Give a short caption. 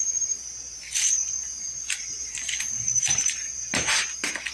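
Crickets chirping steadily in a continuous high-pitched trill, with a scatter of short clicks and knocks.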